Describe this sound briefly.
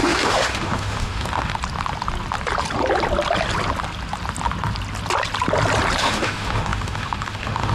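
Stand-up paddle board paddle strokes.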